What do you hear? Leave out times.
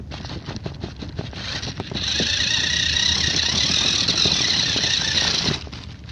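Toy RC car's electric drive motor whining loudly and steadily, picked up by a phone mounted on the car.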